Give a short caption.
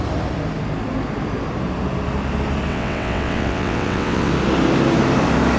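Suzuki Inazuma 400's air/oil-cooled inline-four idling steadily through a 4-into-1 exhaust with a WR'S slip-on silencer.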